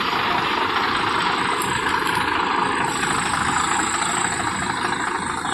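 Heavy truck engine idling steadily.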